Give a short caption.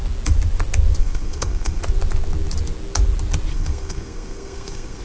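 Typing on a computer keyboard: irregular, quick key clicks as a terminal command is typed out, over a low steady hum.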